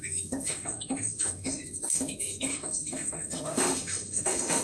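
Soybean oil pouring in a thin stream into a dry nonstick pot, a faint trickle with scattered small crackles and a couple of sharper clicks about two and four seconds in.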